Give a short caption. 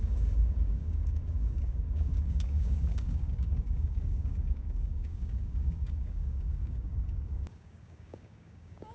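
Steady low rumble of a taxi on the road, heard from inside the cabin.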